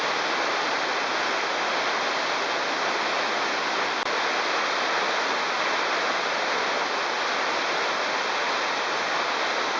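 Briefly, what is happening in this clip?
Waterfall pouring down a narrow rock canyon.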